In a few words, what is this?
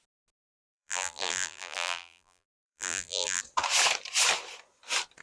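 granola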